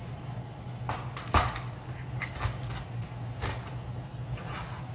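Scattered small clicks and knocks of a screwdriver and plastic laptop parts being handled while the battery's screws are taken out, the loudest knock about a second in, over a steady low hum.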